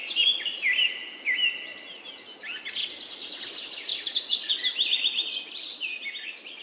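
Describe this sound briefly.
Songbirds singing and chirping, several overlapping songs with rapid trills and high repeated notes, rising and falling in waves.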